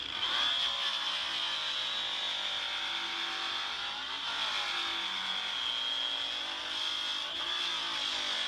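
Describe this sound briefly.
Makita rotary polisher with an orange buff running loud and steady, a high motor whine over a lower note that wavers as the buff is worked across aluminum diamond plate with brown rouge.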